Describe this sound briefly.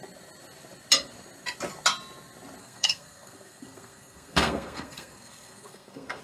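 Stainless steel pot, steamer basket and metal spoon clanking as food is handled: light scattered taps.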